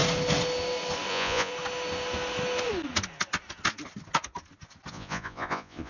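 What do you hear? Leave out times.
Handheld power tool running at a steady high whine while cutting at the old window frame.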